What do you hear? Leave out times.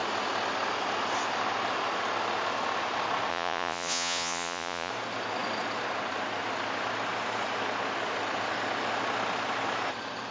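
Diesel engine of a MAN truck running steadily as the tractor unit creeps forward.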